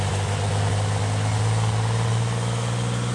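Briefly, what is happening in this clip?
Light super stock pulling tractor engine running with a steady, unchanging note.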